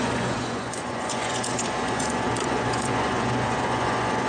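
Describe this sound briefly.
Light metallic clinks and rattles of steel locking pliers being handled and clamped onto a stepper motor shaft.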